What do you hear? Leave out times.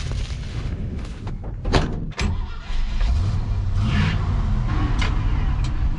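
Old GMC grain truck's engine running as it drives on gravel, with tyres crackling over the stones, in several short cuts.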